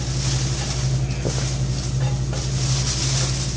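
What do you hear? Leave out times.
Scrambled eggs sizzling in a nonstick frying pan as a spatula stirs and scrapes them, with a few light clicks, over a steady low hum.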